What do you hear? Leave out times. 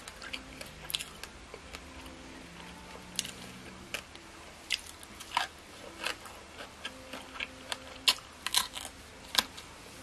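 Close-miked eating: irregular crunches and wet mouth clicks of someone chewing grilled frog and sticky rice.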